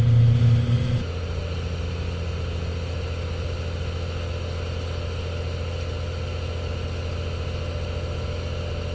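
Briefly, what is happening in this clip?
Engine of a Watermaster amphibious dredger running steadily, heard from on board the machine.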